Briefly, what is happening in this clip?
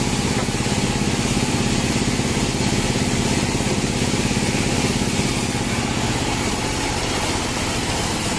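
Band sawmill's engine running at a steady speed, a constant mechanical hum with a fixed tone and an even low pulse, without rising or falling.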